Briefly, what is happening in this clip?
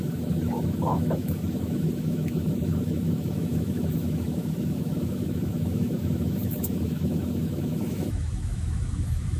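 A faint, steady low hum of background noise.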